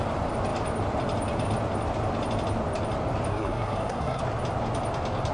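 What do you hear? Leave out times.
Steady engine and tyre noise heard from inside a moving city bus, with scattered light clicks and rattles.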